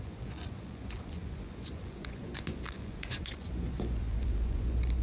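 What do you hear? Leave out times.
Small plastic cosmetic tubes being handled and opened: clusters of sharp plastic clicks and taps.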